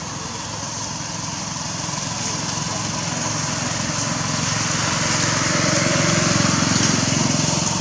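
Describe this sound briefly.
A motor vehicle passing by.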